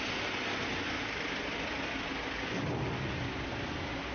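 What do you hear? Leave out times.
Steady mechanical rumble, like a running engine or nearby traffic.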